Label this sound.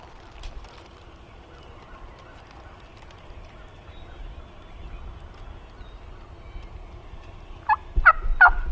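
turkey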